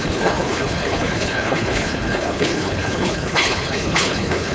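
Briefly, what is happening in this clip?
Freight train of covered hoppers and tank cars rolling past close by: a steady rumble of steel wheels on rail with frequent clicks as the wheels cross rail joints, and a faint steady high tone over it.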